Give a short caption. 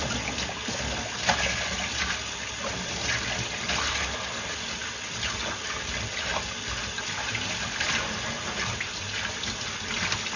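Kitchen tap running steadily into a sink while something is rinsed by hand under it, with a few light knocks.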